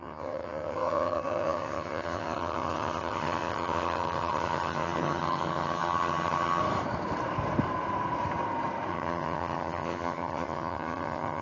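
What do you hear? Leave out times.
Electric dirt bike's motor whining as it is ridden, the pitch rising and falling slowly with speed, over steady tyre and wind noise.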